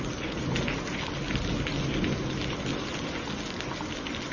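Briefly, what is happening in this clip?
Steady rain falling.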